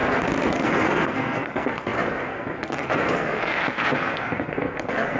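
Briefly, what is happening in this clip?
Many fireworks going off at once: a continuous crackle with frequent sharp bangs.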